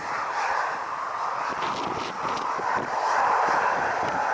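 Jet engines of a Ryanair Boeing 737 running on the runway: a steady roar that swells a little about three seconds in. Gusty wind buffets the microphone underneath.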